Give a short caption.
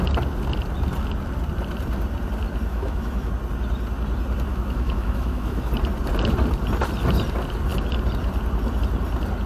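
Steady low rumble and road noise of a moving car, picked up by a dashcam microphone, with faint ticking above it.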